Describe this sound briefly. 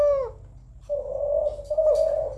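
Female spotted dove of the Kelantan strain (tekukur) cooing, repeating phrases of several smooth coos with short breaks between them. It is the manggung call a female uses to call males.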